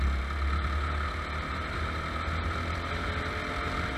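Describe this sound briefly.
Go-kart engine heard from an onboard camera on the kart, its pitch rising repeatedly as it accelerates out of corners and falling back between.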